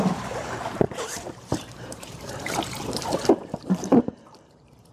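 Pool water splashing and sloshing as an inflated kayak air bladder is spun around and pushed through it for a submersion leak check; the splashing dies away about four seconds in.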